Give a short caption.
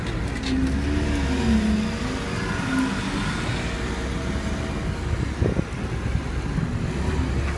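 Engine of a homemade off-road buggy on large knobby tyres, running as it drives through snow.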